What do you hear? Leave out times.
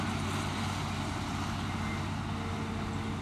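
Heavy diesel engine of earthmoving machinery running steadily.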